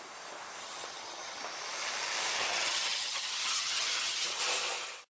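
Small rocket motor burning with a steady rushing hiss that builds louder from about halfway, then stops suddenly near the end.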